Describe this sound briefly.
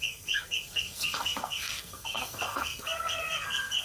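Ducklings peeping.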